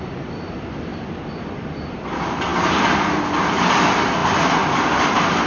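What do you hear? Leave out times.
Kintetsu 2430-series electric train pulling into the platform.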